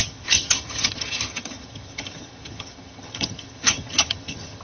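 Sharp small metal clicks and taps of a 1911's recoil spring plug and barrel bushing being pressed and turned into place against the recoil spring. Several come in the first second or so, and a few more after about three seconds.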